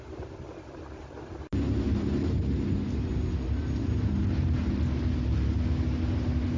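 Steady monsoon rain falling, with a heavy low rumble underneath. It jumps suddenly much louder about two seconds in.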